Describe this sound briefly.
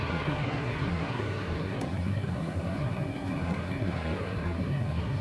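Road and engine noise heard inside a moving vehicle on a highway.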